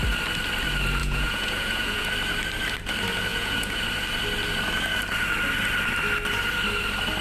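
Electric food chopper running, grinding beef and seasonings into meatball paste: a steady high motor whine that cuts off near the end.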